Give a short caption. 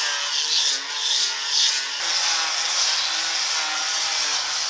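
Handheld electric sander running with its disc pressed against bare wood: a motor whine that wavers in pitch as the disc is pushed and moved over the board, over a steady sanding hiss.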